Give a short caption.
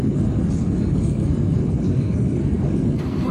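Airliner cabin noise in a run of short clips: a steady rush of jet engines and airflow.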